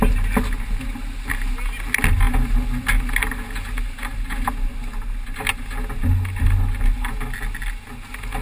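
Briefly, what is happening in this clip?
Strong wind buffeting the microphone and water rushing and splashing along the hull of a racing keelboat sailing fast through choppy sea, with scattered sharp clicks and splashes.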